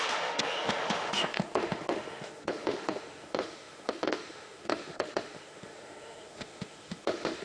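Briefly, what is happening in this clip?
Fireworks display: a rapid string of sharp bangs and crackles from bursting shells.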